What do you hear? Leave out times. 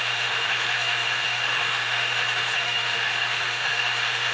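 Small Chinese-made multi-purpose bench lathe running steadily, its motor and drive giving a low hum with a fainter, higher whine.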